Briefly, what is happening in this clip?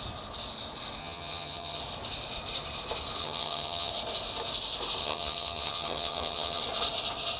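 A 16mm-scale garden railway train running along 32mm-gauge track: a steady rolling noise from the wheels on the rails with high-pitched singing tones over it, growing a little louder as it passes close.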